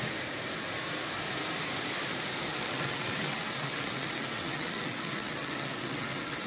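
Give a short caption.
Märklin H0 model trains running on the layout: a steady mechanical hum of small electric motors and wheels rolling on metal rails.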